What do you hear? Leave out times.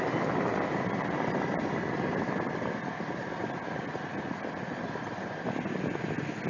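Steady rushing noise of a moving vehicle with wind on the microphone, over a faint steady whine.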